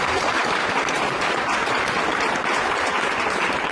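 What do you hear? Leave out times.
Applause: many hands clapping in a dense, irregular patter, easing slowly down in level.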